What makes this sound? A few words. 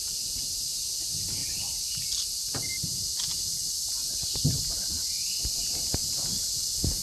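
insects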